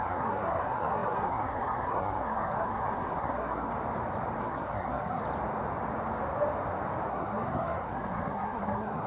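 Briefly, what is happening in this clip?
Long-tailed tits giving high, thin contact calls in short scattered runs, over a steady low background rumble.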